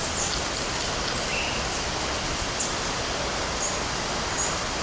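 Woodland ambience: scattered faint, short, high-pitched chirps and ticks from small birds or insects over a steady low background rumble. No loud call is heard.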